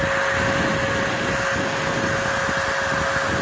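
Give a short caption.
Home-built CNC mill's router spindle and dust-extraction vacuum running steadily, a constant whine over a rushing hiss, as the bit mills a dish into pink foam board.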